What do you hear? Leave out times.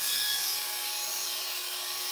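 Table saw running at speed, its blade cutting through a glued-up hardwood strip board fed on a sled.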